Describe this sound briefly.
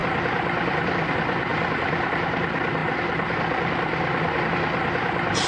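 Diesel truck engine idling, heard from inside the cab.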